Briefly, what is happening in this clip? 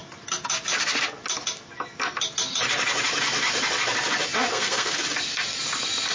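Fine-toothed hand saw cutting through thin wooden strips in fast, rasping back-and-forth strokes, with a few short pauses between cuts.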